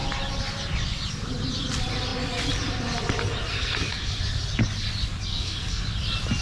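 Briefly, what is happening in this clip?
Assorted birds chirping and calling over a steady low rumble.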